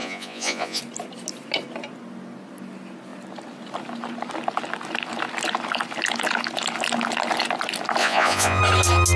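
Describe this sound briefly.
Close-up wet kitchen sounds of a spoon and hands stirring and mixing a buttery sauce in plastic food containers.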